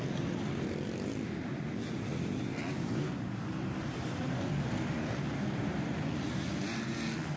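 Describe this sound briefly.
Motocross bike engines running hard over a jump, their pitch rising and falling as the riders work the throttle, with more than one bike heard at once.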